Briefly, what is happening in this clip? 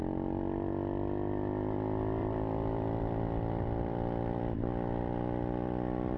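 A 125cc pit bike's single-cylinder four-stroke engine running hard under way, its note climbing as it pulls and breaking off sharply several times at gear changes. A low wind rumble lies underneath.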